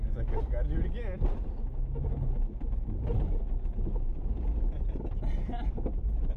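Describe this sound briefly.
Cabin noise of a moving 1994 Jeep Cherokee: a steady low drone of engine and road.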